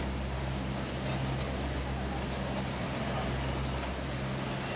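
Narrow-gauge toy train running, heard from inside a coach: a steady rumble of wheels on track with a low, even hum underneath.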